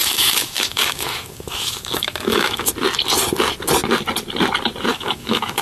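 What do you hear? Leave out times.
A hard-shell corn taco being bitten into and chewed close to the microphone.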